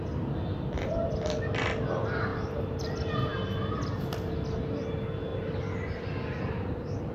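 House crows cawing, several calls in the first half, over a steady hum and a low background rumble.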